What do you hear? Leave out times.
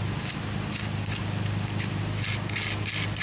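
Small clicks and scrapes of an LED bulb and its wiring being handled and pushed into a metal headlight reflector housing by hand.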